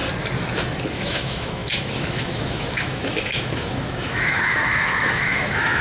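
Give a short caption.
Crisp, red-skinned apple slices being bitten and chewed close to the microphone, with sharp crunches now and then.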